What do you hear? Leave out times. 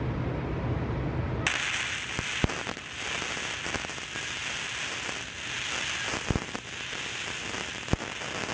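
Flux-core wire welding arc from a Harbor Freight Titanium Easy Flux 125 welder, laying a bead in small circular weaves.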